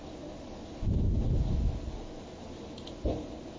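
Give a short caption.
Computer mouse clicking a few times, each click a quick double tick of press and release.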